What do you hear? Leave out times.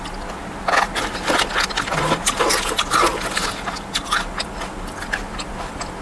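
Close-miked chewing of a mouthful of salad.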